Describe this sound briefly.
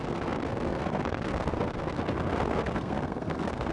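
Wind rushing over the microphone of a bass boat running at speed across choppy water, with the steady drone of its outboard motor beneath it. The noise swells louder a few times.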